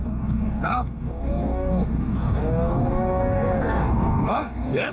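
Calves bawling while held down on the ground for branding: several drawn-out calls a second or more long, with shorter calls about a second in and near the end.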